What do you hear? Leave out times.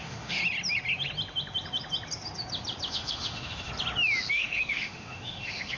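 Songbird singing in phrases of fast trills, rapidly repeated sharp notes with chirps and short whistles between them.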